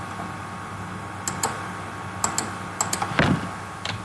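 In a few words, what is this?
computer mouse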